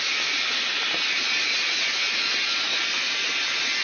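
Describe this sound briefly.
Steady high-pitched hiss of forest ambience, with no gunshot.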